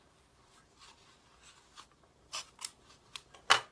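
Paper wrapping on a small package rustling and crinkling as it is handled, with a few short crisp crackles in the second half. The loudest sound is a sharp click or tap near the end.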